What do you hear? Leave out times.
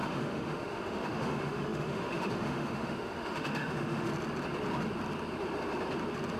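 Railway motorcar under way: its small engine running steadily while its steel wheels roll along the rails, with a few scattered sharp clacks.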